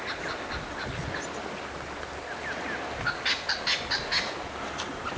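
Birds calling: scattered short high chirps, then a quick run of about six louder calls around three and a half to four and a half seconds in, over a faint steady hiss.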